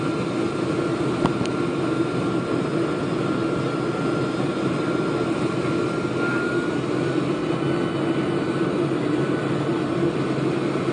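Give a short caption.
Cabin noise of a KLM Boeing 747-400 on low approach: steady jet-engine and airflow noise.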